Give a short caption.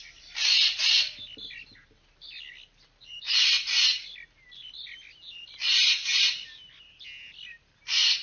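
Racket-tailed treepie calling over and over.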